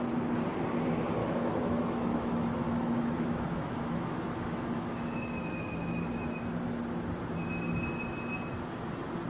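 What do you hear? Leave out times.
Taiwan Railway EMU700 electric multiple unit slowing along the platform to a stop: steady rolling rumble of the cars with a steady electric whine.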